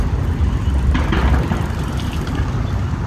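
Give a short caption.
Outdoor background noise: a steady low rumble.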